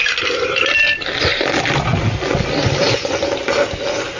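Drinking from a glass: small clinks of ice or glass with liquid sloshing and swallowing.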